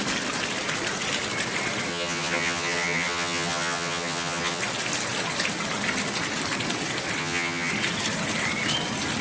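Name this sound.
ambience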